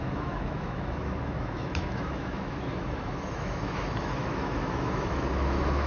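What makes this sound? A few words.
traffic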